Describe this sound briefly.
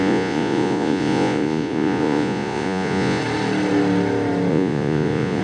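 Modified off-road truck engines revving hard as they push through a mud bog, the pitch rising and falling with the throttle.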